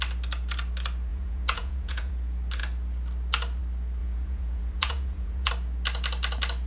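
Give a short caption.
Computer keyboard keystrokes: scattered single key presses and short pairs.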